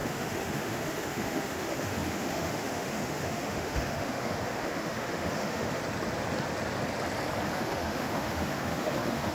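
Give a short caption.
Mountain stream rushing over rocks, a steady even rush of water.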